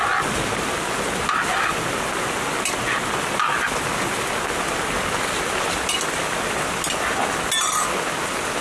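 Steady rain falling, with short clinks and knocks of a metal cooking pot and utensil being handled, about seven of them spread through, the loudest cluster near the end.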